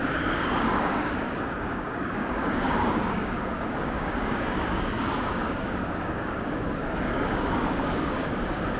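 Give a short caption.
Street traffic: a steady road noise of cars driving past, swelling louder several times as vehicles pass close by.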